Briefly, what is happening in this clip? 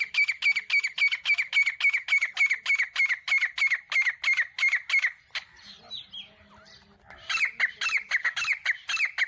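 Female grey francolin calling: a few scattered short calls.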